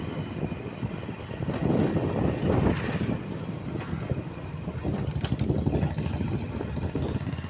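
Engine and road noise from a moving vehicle, with wind buffeting the microphone. A motorcycle passes close by, louder for a moment about two and a half seconds in.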